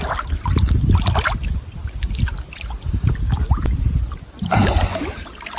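River water sloshing and lapping around a peacock bass and the hands holding it as it is released, close to the microphone at the water's surface. A louder wash of splashing comes near the end.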